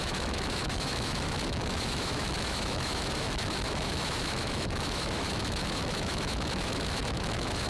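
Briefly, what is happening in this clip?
Motorcycle at steady cruising speed: loud, unbroken wind noise on the microphone over the engine and road noise, with a steady high hiss.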